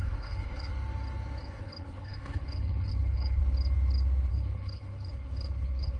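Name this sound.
insect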